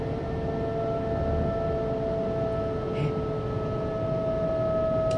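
Electric traction whine of a Siemens Desiro HC (class 462) multiple unit heard inside the train: several steady tones over a low running rumble, drifting slowly lower in pitch.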